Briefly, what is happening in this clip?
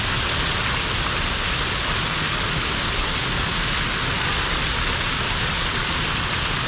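Artificial rock waterfall splashing steadily into a shallow pool.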